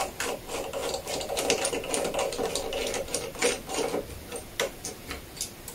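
A small screw being turned out with a precision screwdriver: a faint run of quick, irregular ticks and clicks with a soft scraping as it turns, easing off near the end.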